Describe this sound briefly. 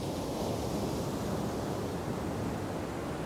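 Ocean waves breaking on a beach.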